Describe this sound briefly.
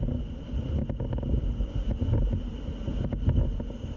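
Whitewater rapid rushing around an inflatable rowing raft, heavily mixed with wind buffeting on the camera's microphone.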